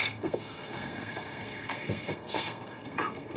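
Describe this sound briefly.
Metal spoon clinking against a stainless steel roasting pan while sauce is spooned over the chicken.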